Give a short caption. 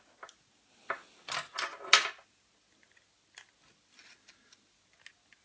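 Handling noise from electrical wiring work.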